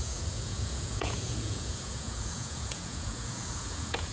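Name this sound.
baseball glove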